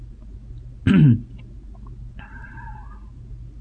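A short, loud cough-like vocal sound about a second in, falling in pitch, followed by a fainter brief wavering tone near the middle.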